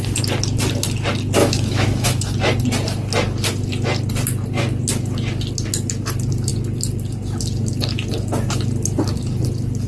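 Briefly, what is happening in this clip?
Kittens chewing wet cat food from plastic bowls.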